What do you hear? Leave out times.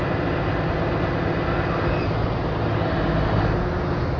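Heavy rotator wrecker's diesel engine running steadily, powering the boom hydraulics as its winch lines lift a loaded trailer.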